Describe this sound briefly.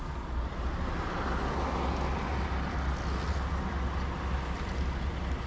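Heavy truck's diesel engine heard from inside the cab, running with a steady deep rumble as the truck creeps along at low speed while parking.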